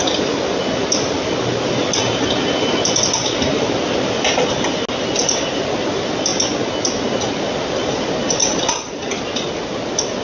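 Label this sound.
computer mouse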